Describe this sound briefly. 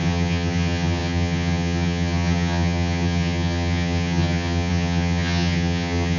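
Steady low hum of a running kitchen appliance motor, with a faint hiss over it.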